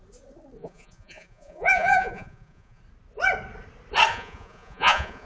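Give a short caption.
Small dog barking.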